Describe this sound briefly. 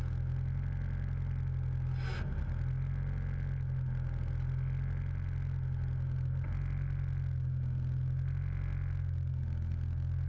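Motor vehicle running with a steady low drone.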